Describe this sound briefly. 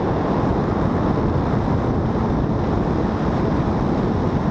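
Paramotor engine and propeller running steadily in flight, heavily masked by loud wind rushing over the microphone.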